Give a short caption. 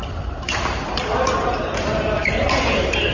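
Badminton rackets hitting a shuttlecock, sharp irregular clicks that echo in a large indoor hall, over a steady low hum and background voices from around the courts.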